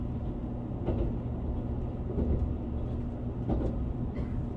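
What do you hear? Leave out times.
Cabin running noise of a JR Kyushu 787 series electric limited express train under way.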